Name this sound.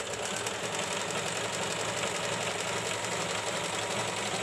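sewing machine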